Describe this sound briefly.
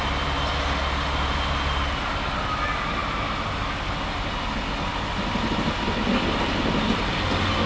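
Class 143 Pacer two-car diesel railbus, its underfloor Cummins diesel engines running.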